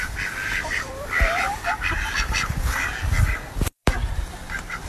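Domestic ducks quacking and chickens clucking: a string of short, repeated calls. The sound drops out abruptly about four seconds in.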